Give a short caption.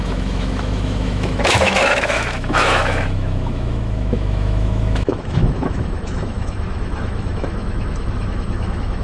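A car tyre rolling onto a plastic toy road roller, the plastic cracking and crunching in several loud bursts over the steady low running of the car's engine.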